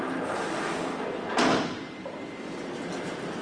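Vertically sliding whiteboard panels being pushed along their tracks: a rumbling slide that ends about one and a half seconds in with a sharp knock as a panel hits its stop.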